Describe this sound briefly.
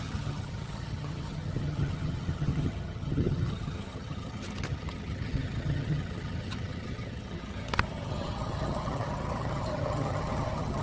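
Car engine running with tyres rumbling on a dirt road.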